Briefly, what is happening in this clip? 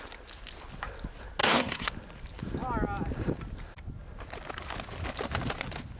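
Footsteps crunching and brush swishing as someone walks through dry sagebrush.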